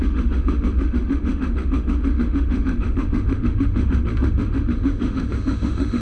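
Steam locomotive running with its train: a rapid, even beat of exhaust chuffs over a low rumble. Thin high steady tones come in near the end.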